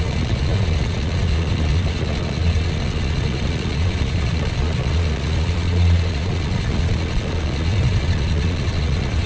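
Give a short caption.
Tractor engine and a PTO-driven Allis-Chalmers All-Crop 60 pull-type combine running together while harvesting soybeans: one steady, unbroken machine sound with a strong low hum.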